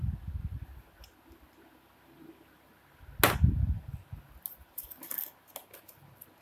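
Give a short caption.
Handling of a perfume bottle and its cardboard box.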